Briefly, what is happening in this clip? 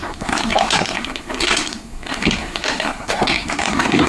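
A dog eating dry kibble from a ridged slow-feeder bowl: rapid, irregular clicking and rattling as the kibble is nosed around the bowl's ridges, with crunching. The ridges make the dog eat much slower.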